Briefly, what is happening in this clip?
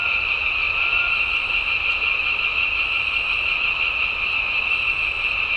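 A dense chorus of frogs calling in a steady, unbroken wash.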